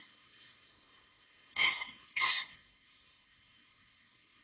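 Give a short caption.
Pizza-slice squeaky toy squeezed by hand, giving three short, high squeaks.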